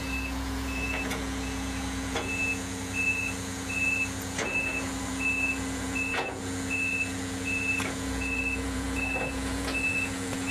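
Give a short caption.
Hydraulic outrigger system of a Rosenbauer Viper aerial ladder truck running as an outrigger jack is driven down to the ground: a steady low hum from the hydraulic drive.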